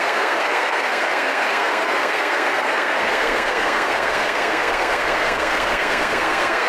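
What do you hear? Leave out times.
Small mountain creek flowing over rocks: a steady rush of water.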